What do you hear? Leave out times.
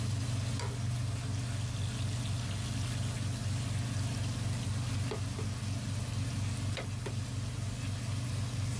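Dough balls deep-frying in a pot of oil, the oil sizzling steadily with scattered sharp clicks and pops, over a steady low hum.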